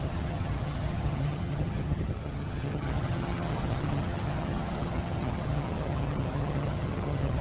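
Water rushing steadily over a concrete spillway dam, with wind buffeting the microphone in a low, steady rumble.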